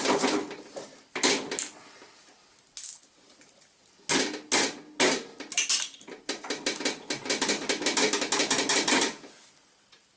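Rapid metallic clicking in several runs, the longest about three seconds near the end, as the rear drive wheel of a Husqvarna R53S Pro mower is worked loose with a tool and pulled off its axle. The wheel's internal drive teeth are stripped.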